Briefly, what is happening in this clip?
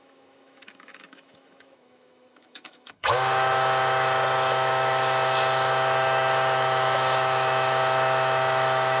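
A few faint clicks and knocks from setting the saw's fence.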